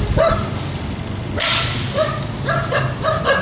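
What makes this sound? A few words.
dog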